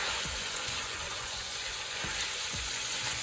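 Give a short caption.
Pieces of pork loin, garlic and sliced mushrooms sizzling steadily in olive oil in a stainless steel pot. A spatula stirs the pot, with short knocks and scrapes against it now and then.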